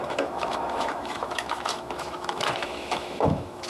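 Hands handling a battery charger's lead wires: scattered light clicks and rustles, with one sharper knock about three and a half seconds in, over a faint steady hum.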